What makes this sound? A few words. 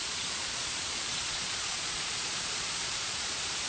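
waterfall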